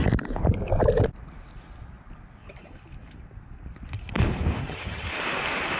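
A cliff jumper hits the water with a loud splash, the spray crashing down for over a second. About four seconds in, a second, quieter splash as another jumper enters the water, followed by a hiss of falling spray for about two seconds.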